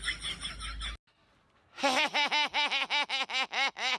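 A man laughing in a rapid run of high-pitched 'ha' syllables, about five a second, each rising and falling in pitch. It starts about two seconds in, after a short break of near silence.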